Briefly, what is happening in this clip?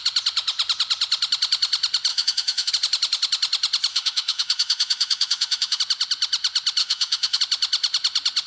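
Ciblek gunung, a prinia, singing in the 'bren' style: a loud, unbroken machine-gun trill of very fast, evenly repeated high notes that runs on without a pause.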